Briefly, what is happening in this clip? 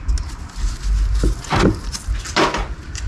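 Scratching and rustling of thin copper magnet wire being pulled and unwound by hand off a small microwave turntable motor coil, with a few louder scrapes and rattles.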